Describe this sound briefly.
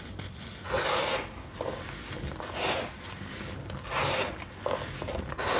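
Hands pressing and squeezing into a heap of crumbled baking soda, making a crumbling, rubbing crunch of the powder in several separate strokes.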